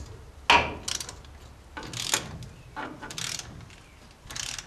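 Socket ratchet clicking in several short bursts as it is swung back and forth to tighten a nut.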